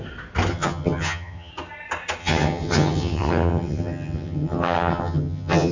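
Door handling: a few short clicks and knocks, then a low rumble and two heavier thumps in the second half, like a door being opened and shut.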